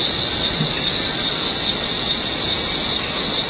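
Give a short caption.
Borneo rainforest insect chorus.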